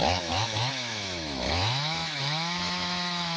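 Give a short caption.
Small chainsaw cutting into the trunk of a large sengon (albizia) tree under heavy load in a felling cut.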